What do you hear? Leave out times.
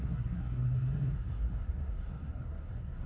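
Road traffic on a busy city street: a steady low rumble of passing vehicles' engines and tyres, swelling and easing as they go by.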